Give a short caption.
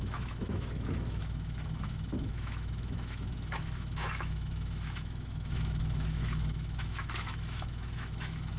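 Split firewood knocking and clattering as pieces are dropped and laid on the ground.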